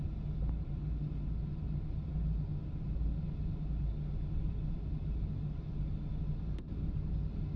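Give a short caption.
Cabin noise inside a twin-engine Boeing 777 on the ground before takeoff: a steady low rumble of the engines and airframe with a constant hum.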